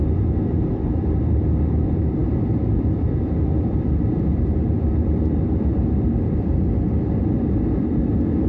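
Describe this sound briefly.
Airbus A320 cabin noise during the climb after takeoff: a steady, loud drone of the jet engines and rushing air, heaviest in the low range, with a few faint steady hums over it.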